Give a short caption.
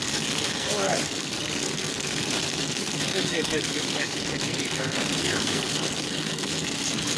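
Heavy rain beating on a moving vehicle and tyres hissing on a wet road, heard from inside the cab over the steady hum of the engine.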